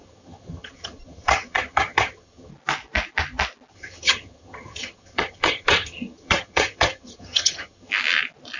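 Leather-gloved hands handling a flexible metal gooseneck arm and its plastic end fittings: an irregular run of sharp clicks and taps, with a few short rustles toward the end.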